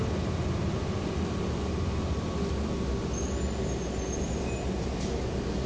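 Steady, loud rumble of a moving bus heard from inside the cabin: engine and road noise with no break.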